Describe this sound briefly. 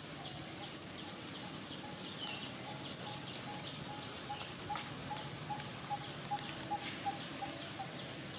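Steady high-pitched insect drone, like crickets, holding one unbroken tone, over a low outdoor hum.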